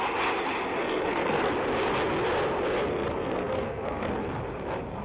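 Twin-engine F/A-18 Hornet fighter jet passing overhead: a loud jet roar that peaks about one and a half seconds in and eases slightly as the jet pulls away.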